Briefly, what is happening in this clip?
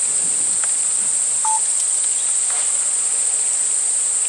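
Steady high-pitched drone of forest insects.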